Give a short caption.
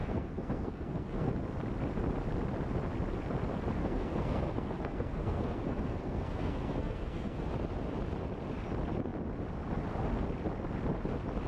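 Wind buffeting the microphone of a camera on a moving vehicle: a loud, steady low rushing noise without a break.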